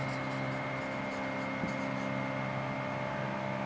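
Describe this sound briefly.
Marker pen writing on a whiteboard: short runs of faint scratchy strokes as a word is written, with a couple of light taps of the pen on the board. A steady electrical hum runs underneath.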